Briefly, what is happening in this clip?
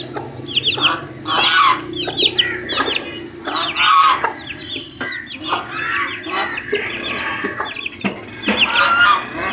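Chickens in a farmyard: young chicks peeping over and over in short high chirps, with a few louder, fuller calls from grown birds.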